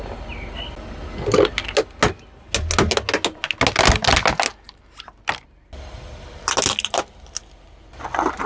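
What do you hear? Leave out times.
A car tyre rolling over and crushing plastic toys and cans of Red Bull: a run of sharp plastic cracks and crunches.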